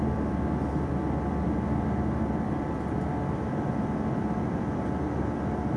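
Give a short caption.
Airbus A321 cabin noise heard from a window seat by the wing during the climb: the steady rush of airflow and jet engine drone.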